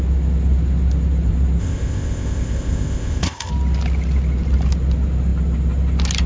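A steady low rumble, broken by one sharp crack about three and a half seconds in, with a few faint clicks near the end.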